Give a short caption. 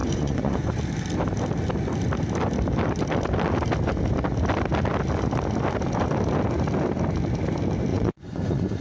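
Wind buffeting the microphone over the steady running of a motorcycle riding along a road.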